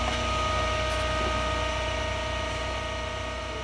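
Steady mechanical hum with a hiss underneath, easing off slightly toward the end.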